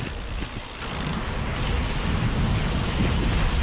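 Low, uneven rumbling noise with a fainter hiss above it. A few faint, short high chirps come in between about one and a half and two and a half seconds in.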